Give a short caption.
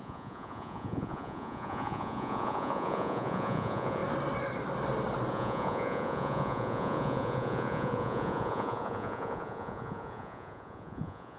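Two trains running past on the main line. First a Great Western Class 800-series IET with its steady rumble of wheels on rail.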